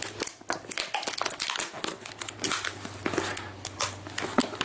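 Tight plastic wrapping on a small cardboard box crinkling and tearing as hands pull at it, in many quick irregular crackles.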